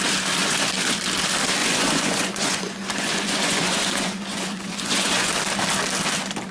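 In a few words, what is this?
plastic bag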